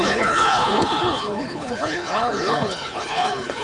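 Football spectators shouting and calling, many voices overlapping at once, with one drawn-out call about half a second in.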